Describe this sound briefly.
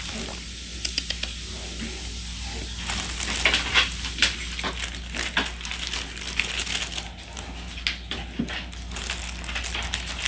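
A dog nosing and mouthing torn stuffed toys.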